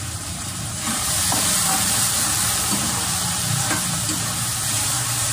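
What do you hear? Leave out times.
Seasoned vegetables (onion, carrot, capsicum and tomato) sizzling in oil in a kadhai while being stirred.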